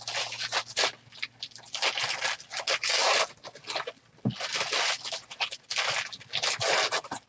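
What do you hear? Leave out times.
Foil wrapper of a trading-card pack torn open and crinkled by hand: an irregular series of short crackling rustles, with a faint low hum underneath.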